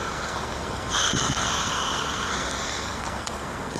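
City street traffic noise: a hiss carrying a high, steady whine rises about a second in and lasts about two seconds, and a single sharp click follows shortly after.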